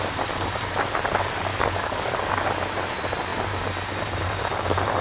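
Ride noise of a vehicle moving along a road, picked up by a camera mounted on it: a steady low hum with wind rushing and crackling over the microphone.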